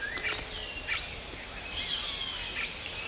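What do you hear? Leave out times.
Rainforest ambience.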